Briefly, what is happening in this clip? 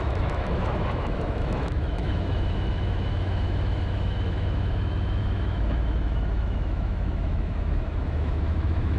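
Honda NC750 parallel-twin motorcycle running at road speed, its engine heard under steady wind noise rushing over the camera microphone.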